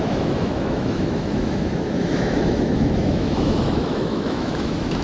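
Ocean surf washing steadily up the beach, with wind rumbling on the microphone.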